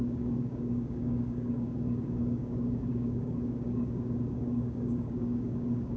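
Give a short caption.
Hampton Bay Wellston 44-inch ceiling fan running: a steady low motor hum over a soft rush of air.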